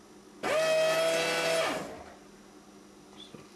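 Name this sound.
vacuum pump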